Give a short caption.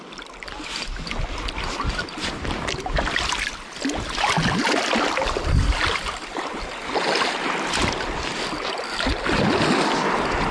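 Water splashing and sloshing in the shallows as a hooked sea trout thrashes at the surface near the landing net.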